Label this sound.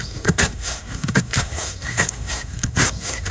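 twigs snapping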